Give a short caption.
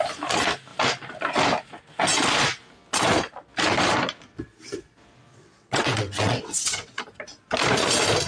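Paper grocery bag crinkling and rustling in repeated irregular bursts as it is handled and pressed.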